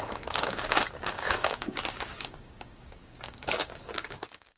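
Plastic packs of soft plastic fishing baits crinkling as they are handled and shuffled, in irregular rustles and crackles that stop about a second before the end.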